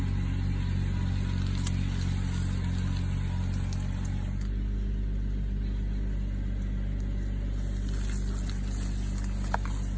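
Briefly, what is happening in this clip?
Kubota 21 hp tractor's diesel engine running steadily under way.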